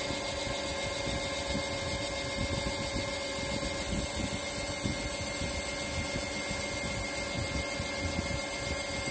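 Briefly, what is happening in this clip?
TM-26120G centre lathe cutting a 4-inch induction-hardened chrome bar: steady machining with a constant tone and a high hiss of the cut. It first faces the bar's end.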